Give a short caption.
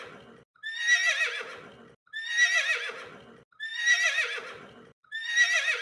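Horse whinnying over and over.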